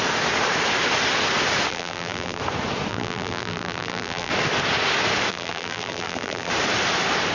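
Sea surf breaking and washing up a sand beach, a steady rush that swells and eases with the waves, with wind buffeting the microphone.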